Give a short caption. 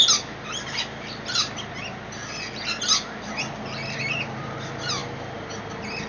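Noisy miners calling: many short, sharp chirps.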